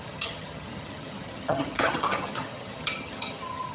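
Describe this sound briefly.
A metal spoon clinking against a porcelain bowl, a few sharp separate clinks.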